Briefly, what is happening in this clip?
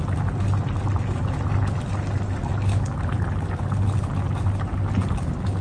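Coconut cream simmering and bubbling in a pan on a gas stove, stirred with a wooden spatula, over a steady low hum.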